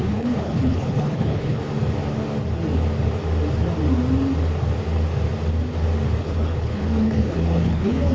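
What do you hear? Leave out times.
Soft, murmured speech, a quiet pleading voice, over a steady low hum.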